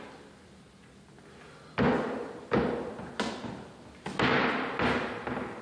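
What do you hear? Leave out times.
Wooden cabinet doors being opened and banged shut: about eight knocks and bangs, each ringing briefly.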